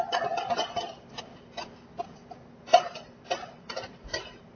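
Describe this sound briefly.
A knife scraping and tapping chopped onions out of a food-processor bowl into a pan: a run of short, irregular scrapes and knocks.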